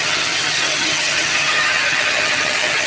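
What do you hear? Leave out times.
Stone-cutting saw running with a steady hiss, its blade cooled by spraying water, with a few faint machine tones underneath.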